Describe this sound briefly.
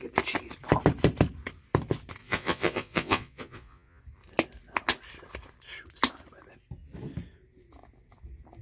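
A plastic canister of grated cheese being shaken hard.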